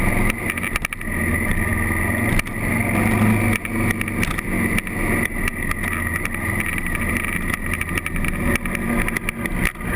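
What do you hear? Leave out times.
Honda CRF1000L Africa Twin's parallel-twin engine running as the bike is ridden, its pitch rising and falling with the throttle, with occasional short knocks.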